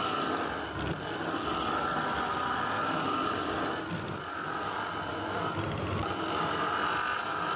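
Angle grinder fitted with a 60-grit abrasive cup wheel running against the edge of a marble slab, grinding a bevel. A steady whine that rises and falls a little as the wheel bears on the stone.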